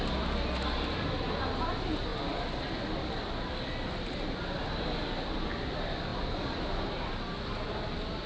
南寮漁港, Lüdao Township - In the harbor pier
In the harbor pier
Lyudao Township, 綠島南寮漁港, 31 October, 14:04